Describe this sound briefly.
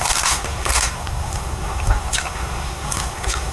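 A person eating close to the microphone.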